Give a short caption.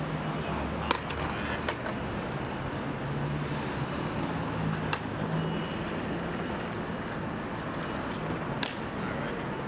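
Skateboard wheels rolling over stone tiles, with repeated sharp clacks and knocks of the deck and trucks hitting the ledge and ground.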